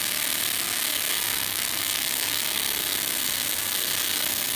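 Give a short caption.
Fiber laser marking machine engraving a metal plate: a steady high-pitched hiss from the pulsed beam ablating the metal. It starts abruptly and holds at one level throughout.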